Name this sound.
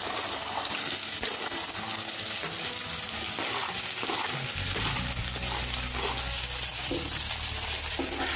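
frying onions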